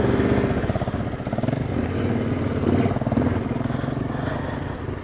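Trail motorcycle engine running at low, fairly steady revs with a rapid pulsing beat, dipping briefly near the end.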